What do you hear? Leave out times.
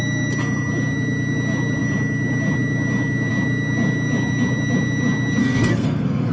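School bus diesel engine, with the key held at START, giving a loud, low, steady sound.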